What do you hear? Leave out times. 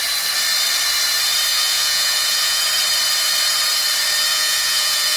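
Automatic hot-air plastic welding machine running, its hot-air blower motor giving a steady high whine over a rushing hiss.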